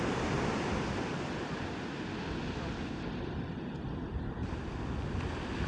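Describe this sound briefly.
Surf breaking against a rock breakwater, with wind buffeting the microphone.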